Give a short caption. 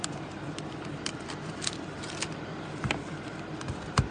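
Trading cards in hard plastic holders and foil card packs handled on a table: scattered light clicks and crinkles.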